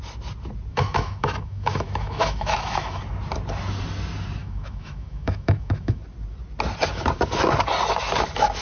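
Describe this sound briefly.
A Hot Wheels blister pack being opened by hand.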